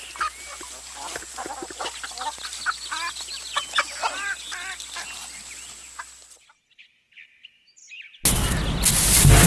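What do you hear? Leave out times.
Chickens clucking and small birds chirping.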